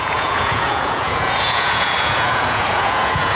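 The din of a large indoor hall with volleyball being played: steady mixed chatter of many voices, and several dull thumps of volleyballs being hit and bouncing on the floor.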